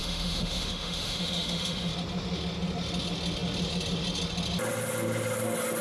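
A boat engine running steadily with a low rumble and hum. About four and a half seconds in, the sound changes abruptly: the deep rumble drops away and a higher steady hum takes over.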